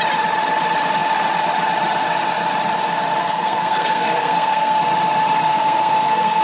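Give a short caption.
Metal lathe turning a steel truck axle shaft, the cutting tool giving a steady whining tone as it takes its cut.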